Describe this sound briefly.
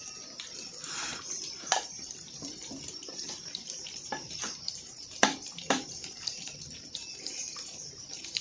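Scattered hollow knocks and taps of green bamboo poles and crosspieces being handled and fitted together, over a steady high-pitched hiss.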